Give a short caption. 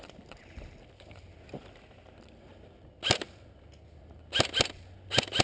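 Airsoft gun firing close to the microphone in sharp single shots.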